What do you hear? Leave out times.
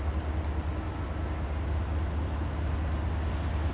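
BNSF freight diesel locomotives rumbling as a stack train approaches and passes, a low, steady, loud rumble.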